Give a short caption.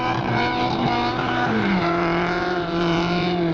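Rally car engines at full throttle in three separate takes, the pitch climbing and dropping with gear changes and throttle lifts.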